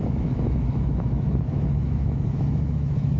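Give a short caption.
Motorcycle engine running steadily at cruising speed with road and wind noise, heard from a camera on the bike.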